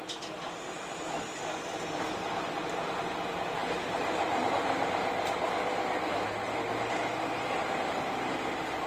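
Inside a diesel railcar pulling away from a station: the engine runs under power with steady rumbling running noise, growing louder through the first half.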